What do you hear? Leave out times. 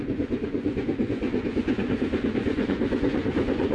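LMS Princess Coronation class Pacific 6233 Duchess of Sutherland, a four-cylinder steam locomotive, approaching under steam. Its exhaust beats and running noise grow steadily from faint to loud as it nears.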